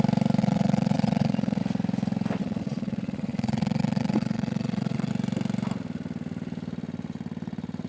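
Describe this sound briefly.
Small youth ATV engine running as the quad is ridden around, its note stepping up and down with the throttle. It is loudest in the first part and fades for a while as the quad moves farther off.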